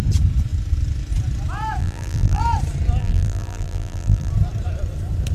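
Football match sound: a loud, constant low rumble on the microphone, with two short shouted calls from players on the pitch about two and two and a half seconds in.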